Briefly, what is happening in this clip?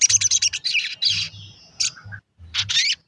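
Olive-backed sunbird (sogon) singing.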